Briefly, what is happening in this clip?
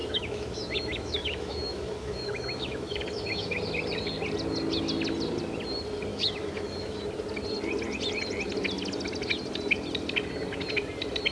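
Rock partridges calling.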